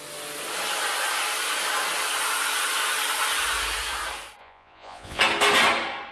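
Pressure washer spraying water onto a mini excavator's radiator: a steady loud hiss of spray with a faint motor hum under it, cutting off about four and a half seconds in. A second loud burst of noise follows for about a second near the end.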